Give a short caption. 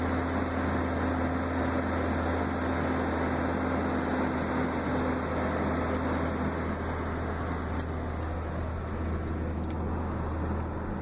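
Steady engine hum and road noise of a vehicle driving along a highway.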